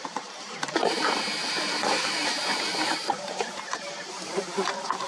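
A small motor whirs steadily for about two seconds, then stops; a few sharp clicks follow, the loudest two near the end.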